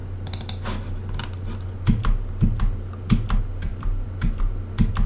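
Computer keyboard arrow keys and mouse buttons clicking: a string of short, irregular clicks, some in quick pairs and runs, as frames are stepped back and forth.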